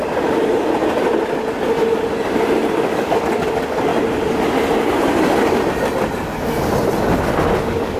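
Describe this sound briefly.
Freight train cars of a sand train, mostly covered hoppers, rolling past close by. Their steel wheels give a steady rumble with clickety-clack over the rail joints, and a steady tone runs underneath.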